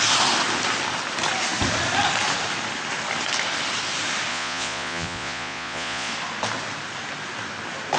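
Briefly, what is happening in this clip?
Ice hockey in play: skates scraping across the ice and sticks clicking on the puck.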